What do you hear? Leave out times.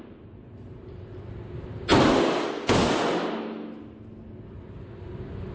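Three 9mm pistol shots from a Glock 34.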